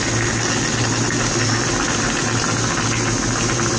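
Mushroom kaeng liang broth boiling in a frying pan: a faint, steady simmer with many small pops and crackles, over a low hum. A pile of mushrooms has just been tipped into the broth.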